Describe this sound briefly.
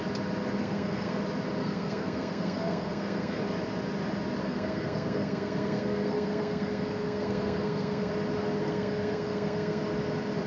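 Steady drone inside the cabin of a Boeing 737-700 as it moves back from the gate: an even low hum with a few steady tones held through it.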